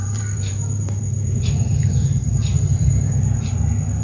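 Cat purring close up: a low steady rumble that swells in the middle and flutters in loudness, with a few faint soft clicks.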